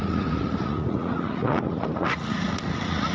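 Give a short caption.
A motorcycle being ridden along a road: its engine running steadily under continuous wind and road noise.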